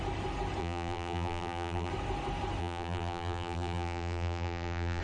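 Pickup truck engine idling with a steady, unchanging hum.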